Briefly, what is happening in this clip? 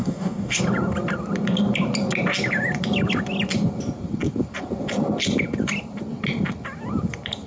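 Budgies chattering: a stream of quick chirps and warbling calls.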